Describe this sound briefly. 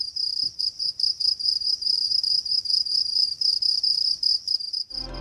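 Cricket chirping.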